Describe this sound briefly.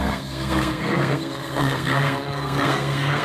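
Align T-Rex 700E electric RC helicopter in flight: rotor blades beating with a steady high whine from the electric motor and drive gears.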